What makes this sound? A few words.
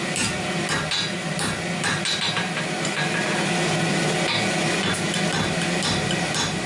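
anvil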